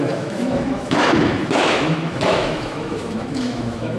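Three sharp hand slaps about half a second apart, over a low murmur of voices.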